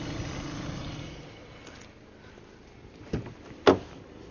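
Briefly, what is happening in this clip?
Opel Z16XEP 1.6 16-valve four-cylinder Ecotec petrol engine idling steadily.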